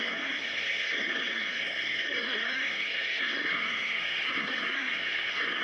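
Lionel Vision Line O gauge GS-4 model steam locomotive's onboard sound system playing slow steam chuffing as the engine creeps forward: a steady hiss that pulses about once a second, mixed with the running noise of the model on its track.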